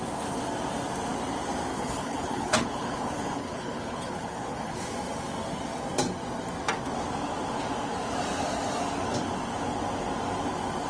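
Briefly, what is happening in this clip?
Steady roar of a gas wok burner under a steel wok, with a few sharp clinks of a metal ladle striking the wok.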